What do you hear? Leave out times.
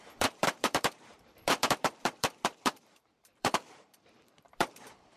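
Pistol shots from a firing line.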